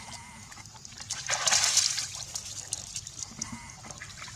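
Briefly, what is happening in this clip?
Long-tailed macaques swimming in a pool.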